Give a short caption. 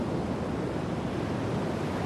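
Storm surf on the Black Sea breaking and washing up a pebble beach, a continuous rushing noise.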